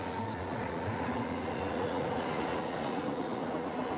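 Freight train's autorack cars rolling past close by at speed: loud, steady noise of steel wheels running on the rails.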